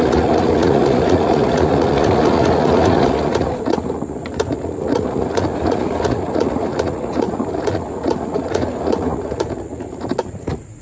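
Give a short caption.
Hoselink retractable hose reel winding its hose back in: a steady mechanical whirr with regular clicking from the reel's spring-driven retraction.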